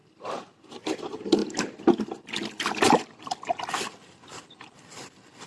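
Crunching and rustling of dry straw and grass as hands handle a freshly caught climbing perch beside a wire keep net. A run of short crackles is loudest about two and a half seconds in and then thins to a few faint ticks.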